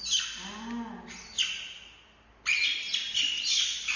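Young macaque screeching: short high-pitched squeals that fall in pitch near the start and about a second later, then a longer run of squeals near the end. A brief low voiced sound comes about a second in.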